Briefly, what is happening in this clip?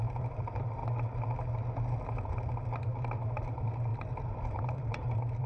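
Steady low rumble and wind noise of a bicycle rolling along a wet paved path, picked up through a handlebar-mounted GoPro Hero 4 in its housing, with frequent short clicks and knocks.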